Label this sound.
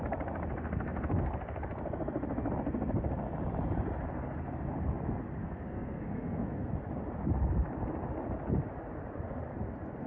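aircraft engine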